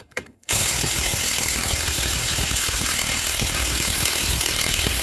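Impact wrench hammering steadily for about five seconds as it undoes an ATV front hub nut torqued to about 196 N·m, then stopping abruptly. A few light clicks of the socket being fitted onto the nut come just before it starts.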